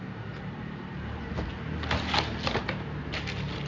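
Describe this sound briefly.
Eating sounds from a KFC submarine sandwich: chewing.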